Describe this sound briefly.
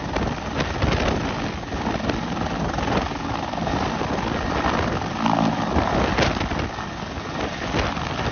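Bell CH-146 Griffon (Bell 412) twin-turboshaft helicopter hovering low overhead, its four-blade main rotor beating rapidly over the steady turbine and rotor-wash noise.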